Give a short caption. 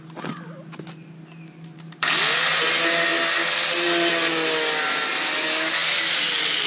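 Angle grinder cutting rusted sheet metal out of a truck's inner rocker and cab corner.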